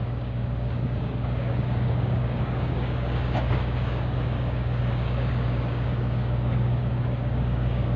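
Fishing boat's engine running steadily with a low hum, under a constant rush of wind and sea.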